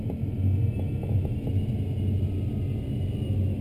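Steady rush and rumble of airflow around an ASK-21 glider, heard inside the closed cockpit, with a faint thin whistle above it.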